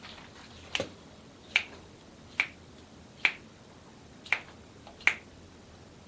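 Sharp snapping pops, seven in a row about one a second, as a masseuse pulls the client's fingers one by one during a hand massage.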